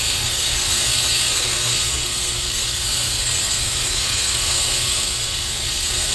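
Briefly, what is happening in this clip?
Aerosol spray can hissing in one steady, unbroken stream, with a low rumble underneath.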